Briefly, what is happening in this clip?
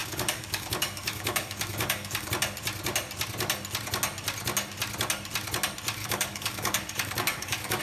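HY-103J automatic metal zipper hole-punching machine running.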